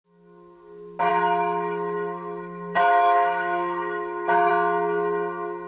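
A bell struck four times, about a second and a half apart, each stroke ringing on into the next, over a steady low drone.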